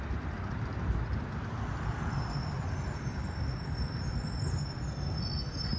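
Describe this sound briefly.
City street traffic: a steady rumble of passing road vehicles.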